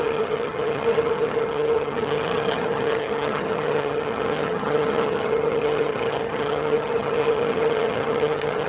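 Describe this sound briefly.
Metal lathe running steadily, its drive giving a constant mid-pitched whine over a low mechanical hum, with the steel bar spinning in the chuck.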